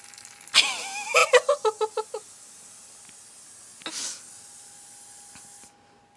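Aerosol can of carpet cleaner spraying in a steady hiss for about five seconds, cut off sharply near the end. A voice with a few quick pulses sounds over the hiss for about a second and a half, soon after it starts.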